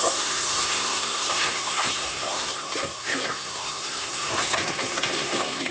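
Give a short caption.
Bathtub tap running.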